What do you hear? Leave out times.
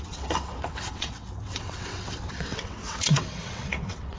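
Scattered small clicks, knocks and rubbing as a hand pushes a car's shifter cable and its rubber grommet through the floor opening, over a low rumble.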